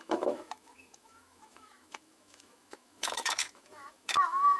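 A cut lime half squeezed by hand over a plastic cup, with a short wet crackling squelch about three seconds in and a sharp click just after. A brief high-pitched call follows near the end.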